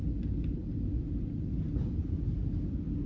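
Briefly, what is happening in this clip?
Steady low rumble inside an NJ Transit Comet V passenger coach standing still at a station, with a few faint clicks.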